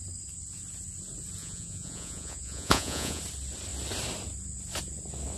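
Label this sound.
harvesting chisel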